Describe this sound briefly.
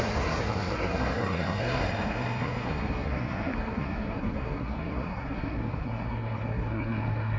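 Jet engines of a Delta Boeing 767-300 on landing approach passing low overhead. The roar fades steadily and loses its high hiss as the airliner moves away toward the runway.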